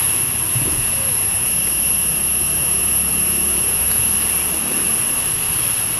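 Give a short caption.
A steady, high-pitched insect chorus, shrill and unbroken, with a fainter low rumble beneath.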